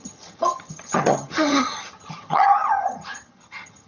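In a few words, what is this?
dog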